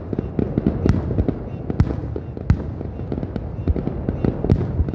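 Aerial fireworks shells bursting, with a near-continuous patter of cracks and pops and four louder bangs, about one, two, two and a half, and four and a half seconds in.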